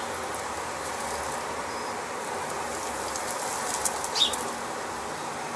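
Steady faint hum in a henhouse nest box, with two short high chirps: one just after the start and one about four seconds in.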